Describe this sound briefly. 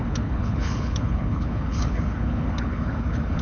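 GE B23-7 diesel-electric locomotive's 12-cylinder engine running steadily at low power as it creeps slowly past, a low rumble. Over it come a faint, thin high-pitched squeal and scattered light clicks.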